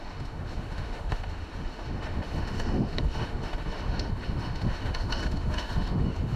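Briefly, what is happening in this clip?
Mountain bike riding on a sandy dirt road, heard from a chest-mounted camera: wind buffeting the microphone over tyre noise on the loose surface, with scattered small clicks and rattles from the bike.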